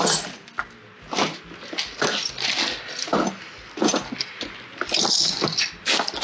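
Steel snow chains (Master Power 9060) clinking and rattling in short, irregular jangles as the links are handled and hooked around a camper van's tyre. The jangles are loudest at the start and again about five seconds in.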